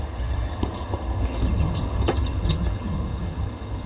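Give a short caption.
Light metallic jingling and clinks come and go as a cat bats and wrestles a ball-on-string toy.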